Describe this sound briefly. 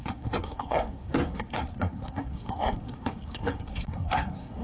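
Chalk being bitten and chewed close to the microphone: a rapid run of sharp crunches and wet mouth clicks.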